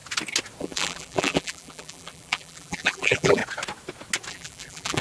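Irregular sharp clicks and metallic snaps from the wire coil-spring unit of a folding armchair back being worked with pliers, about seven in all, spaced a half-second to a second apart.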